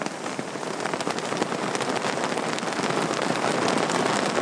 The Gill, Ulverston, Cumbria - Flags
Ulverston Flag Festival. The start of the Cumbria Way. Twenty silk flags flapping on a bright and sunny, windy day in Spring.